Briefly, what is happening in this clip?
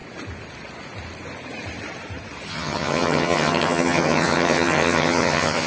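Small sea waves lapping on a sandy beach.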